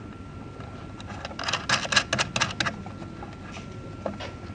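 Small terminal nuts on the indicator's wires being turned by hand, with light clicks and rubbing of fingers, metal and wire. The clicks come in a quick cluster from about a second in to about three seconds in.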